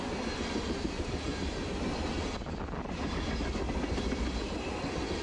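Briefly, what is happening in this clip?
Freight train tank cars rolling past close by: a steady, loud rumble of steel wheels on the rails, with clacking over the rail joints.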